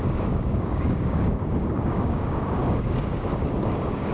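Steady, loud wind buffeting the microphone over the rush of water along the hull of a small sailboat heeled over under sail.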